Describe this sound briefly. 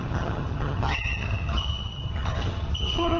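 Table tennis rally in a hall.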